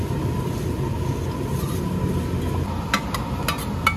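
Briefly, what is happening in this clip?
Rice noodles for pad thai being stir-fried in hot oil in a wide, shallow street-food pan: steady sizzling and stirring, with a low rumble underneath.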